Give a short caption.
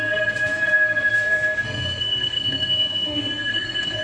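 Cabin of a TTC Flexity Outlook low-floor streetcar in motion.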